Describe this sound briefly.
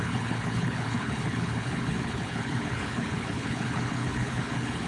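Home-built neodymium magnet machine running, a small DC electric motor spinning its flywheel and magnet rotors with a steady mechanical hum.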